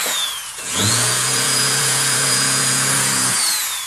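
Cordless drill driving screws into wood. Its motor whine falls off right at the start, spins up again about a second in, runs steadily for a couple of seconds, then winds down with a falling pitch near the end.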